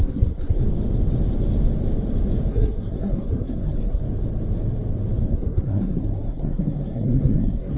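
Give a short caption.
Car driving on the open road, heard from inside the cabin: steady engine and tyre rumble.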